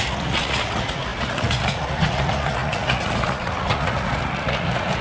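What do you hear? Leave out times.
A 00 gauge model train running along the track: a steady low motor hum with frequent irregular clicks from the wheels on the rails.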